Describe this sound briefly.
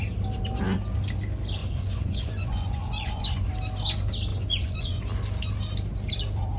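Many small aviary songbirds chirping and twittering continuously in overlapping short calls.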